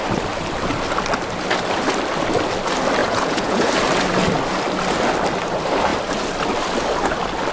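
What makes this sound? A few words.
sea waves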